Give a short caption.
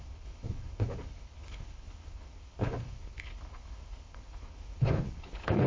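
Metal trunk lock assembly handled and knocked against a workbench.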